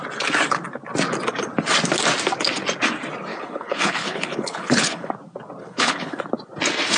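Footsteps and scrambling on gritty sandstone and sand: irregular crunching and scraping steps, several a second.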